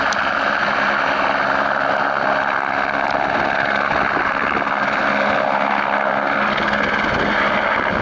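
AS350 Écureuil light turbine helicopter lifting off from snow and flying away, rotor and turbine running loud and steady. Its low, steady engine tones fade out near the end as it pulls away.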